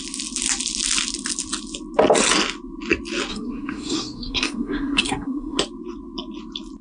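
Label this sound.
eating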